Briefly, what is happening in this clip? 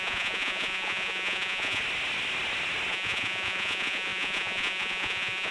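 Model trainer airplane in flight, heard from a camera mounted on its nose: a loud, steady rush of wind and the spinning propeller and motor, with a faint steady hum underneath.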